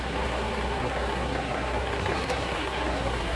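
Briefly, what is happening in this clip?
Diesel engine of a cab-over semi tractor running steadily at a low, even speed.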